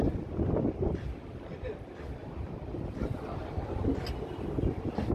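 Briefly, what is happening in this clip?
Wind buffeting the microphone with an uneven low rumble, and snatches of people's voices in the background.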